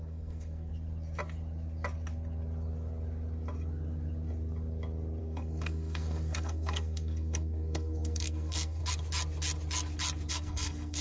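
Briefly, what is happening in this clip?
Ratchet wrench clicking as a bolt is worked loose.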